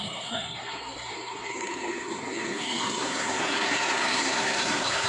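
Steady mechanical rattle of a running vehicle engine amid street traffic noise, getting louder about three and a half seconds in.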